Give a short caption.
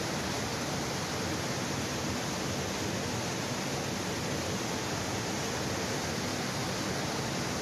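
Upper Düden Waterfall pouring into its plunge pool: a loud, steady, even rush of falling water.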